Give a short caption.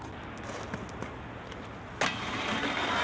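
Aggressive inline skate wheels rolling on concrete.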